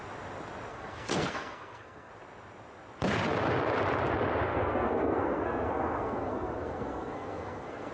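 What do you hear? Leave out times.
A gas burner hisses as it lights the fuse.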